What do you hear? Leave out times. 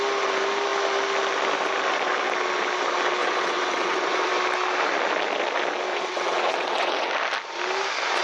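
Snowmobile engine running as it is ridden through deep powder, its pitch rising and falling with the throttle, over a steady rushing noise.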